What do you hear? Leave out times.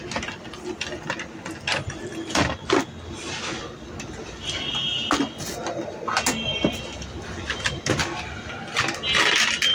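Sharp clicks and small knocks of hands handling a laptop motherboard and its display cable and connectors on a workbench, with short high chirping tones now and then.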